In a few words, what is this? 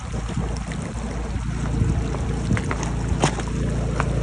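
wind and water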